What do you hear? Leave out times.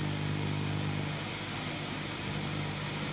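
An engine running steadily, a low hum under a loud rushing hiss, that starts and stops abruptly.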